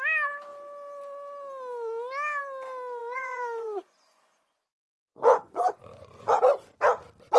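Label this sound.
animal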